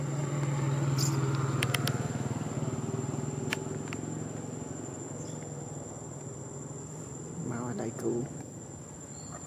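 Steady high-pitched drone of insects throughout, over a low hum that fades after the first few seconds. A few sharp clicks fall in the first four seconds, and there is a short call about eight seconds in.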